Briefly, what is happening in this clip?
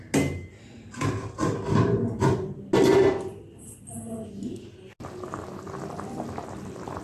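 A steel spatula stirring and scraping through egg curry gravy in a kadai.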